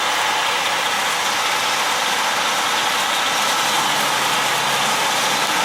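John Deere 9410R tractor running steadily as it pulls a Brent 1082 grain cart. Its engine drone grows slightly louder, and a low hum comes in about halfway through as it draws nearer.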